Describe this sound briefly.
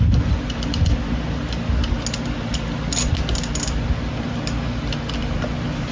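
Metal hand-tool work on a Hitachi S12-88 starter motor.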